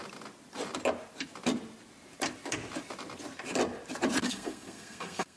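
Door latch assembly with its power door lock actuator clunking and scraping against the steel door shell as it is worked out through the door opening: irregular sharp knocks and rattles with rubbing between them, ending shortly before the end.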